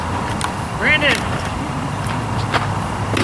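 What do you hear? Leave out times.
A short shouted call from the field.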